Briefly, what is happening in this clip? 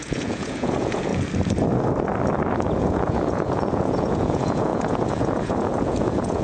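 Mountainboard wheels rolling fast over asphalt, a loud steady noise, with wind buffeting the microphone.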